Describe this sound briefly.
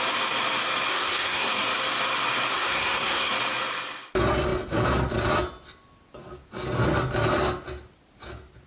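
Electric bench disc sander running steadily, with a wooden hammer handle pressed against the sanding disc.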